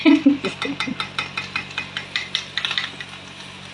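Steak on a hot plate sizzling as sauce is poured onto it, spitting and crackling in quick irregular pops that die away after about three seconds. A louder knock near the start.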